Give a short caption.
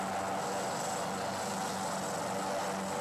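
Military helicopter running on the ground with its rotor turning: a loud, steady turbine whine and rotor noise, with a thin high whistle over it.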